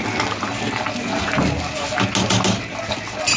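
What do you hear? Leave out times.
A ladle stirring thick rice porridge in a pot, scraping and knocking against the pot.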